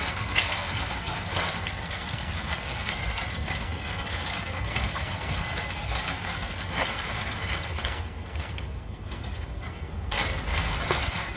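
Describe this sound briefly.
Empty wire shopping cart being pushed across an asphalt parking lot: a steady low rumble from the wheels rolling, with light metallic rattles and clicks from the basket.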